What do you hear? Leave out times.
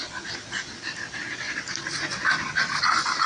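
A dog panting close to the microphone, with short scuffling noises from dogs play-wrestling.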